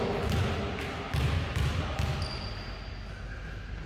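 A basketball bouncing on a hardwood court about four times in the first two seconds, dribbled before a free throw, then a quiet stretch while the shot is in the air.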